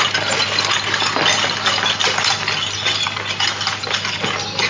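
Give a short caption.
Soldiers' boots on dirt and the clinking of their gear and horse tack as they move about: many small, irregular clicks and knocks over a steady low hum.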